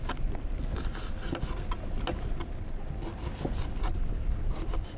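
Fillet knife cutting squid on a plastic cutting board: scattered sharp clicks and scrapes as the blade hits and drags on the board, over a steady low rumble.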